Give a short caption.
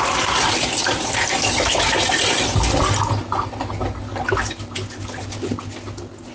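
Water from a kitchen tap running over potatoes being washed by hand.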